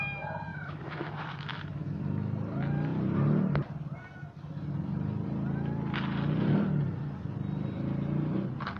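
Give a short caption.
Domestic cats meowing several times.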